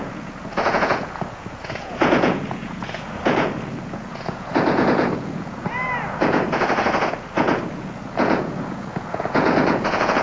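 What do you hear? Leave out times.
Machine-gun fire.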